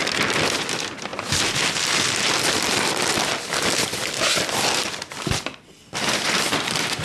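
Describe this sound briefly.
Newspaper being handled and its pages turned.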